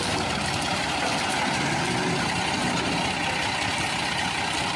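Al-Ghazi Fiat 480 tractor's diesel engine idling steadily.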